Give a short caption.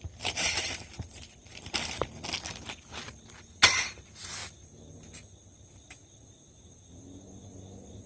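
Scattered metallic clicks and short scrapes from hands and pliers working barbed wire against a steel T-post.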